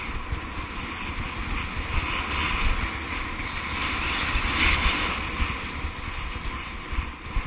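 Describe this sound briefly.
Mountain bike rolling fast down a dirt trail.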